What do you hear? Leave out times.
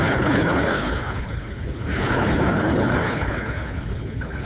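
Small ocean waves breaking and washing up the sand at the shoreline, the surf swelling and fading several times.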